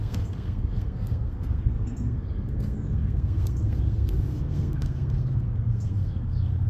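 Outdoor ambience: small birds chirping faintly over a steady low rumble, with scattered sharp clicks.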